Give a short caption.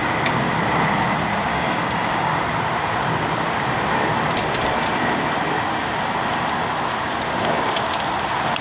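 Boeing 757-300 jet airliner passing overhead on approach, its engines giving a steady, even rumble.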